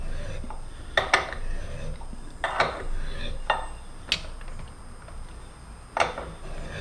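Sharp metallic clinks of a steel alligator wrench on a tap's square shank as it is fitted, turned and re-seated between strokes while hand-tapping a hole in cast iron. About five clinks, roughly one every one and a half seconds.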